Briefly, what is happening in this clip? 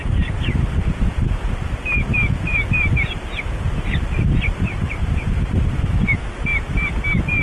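Falcon chicks begging in the nest box: faint, rapid runs of short high chirps in three bursts, over a low wind rumble. They call while the adult feeds them.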